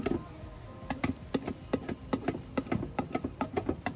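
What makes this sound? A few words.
spatula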